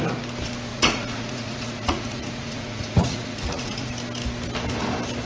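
Wooden rolling pin worked back and forth over bread dough on a wooden board, giving a sharp click about once a second. A steady low hum runs underneath.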